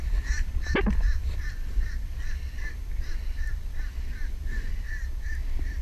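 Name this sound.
crow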